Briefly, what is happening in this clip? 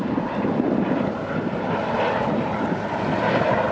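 Wind on the microphone over the steady drone of a passing engine.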